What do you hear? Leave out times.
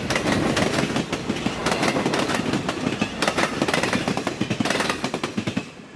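Diesel locomotive air horn from ex-Canadian National FP9 locomotives blowing the grade-crossing signal: two long blasts, a short one and a long one.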